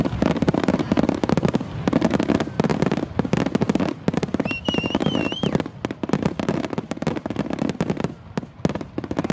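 Fireworks finale barrage: many overlapping shell bursts banging and crackling several times a second with no break. A brief wavering whistle sounds about five seconds in.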